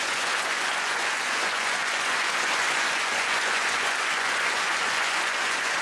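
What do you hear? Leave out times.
Audience applauding.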